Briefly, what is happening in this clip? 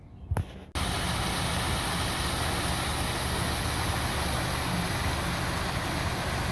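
Steady rushing noise of rainwater running into a street storm drain, with wind buffeting the microphone as a low rumble.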